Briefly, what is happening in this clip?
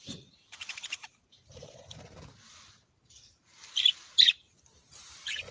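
A flock of budgerigars chattering and chirping in rapid, irregular bursts, with wings fluttering as birds fly about the aviary.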